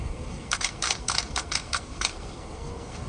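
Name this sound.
camera shutter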